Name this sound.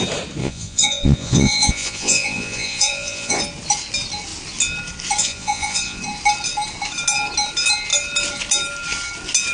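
cowbell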